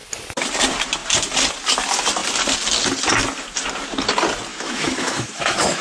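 Footsteps on loose rock along a mine tunnel floor, an uneven run of knocks and scuffs starting abruptly just under half a second in, with one much louder knock a little past halfway.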